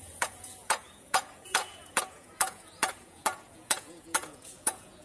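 Catla fish being cut on a boti, the upright curved blade of a floor knife: sharp, evenly spaced clicks, about two a second, as the flesh is drawn against the blade stroke after stroke.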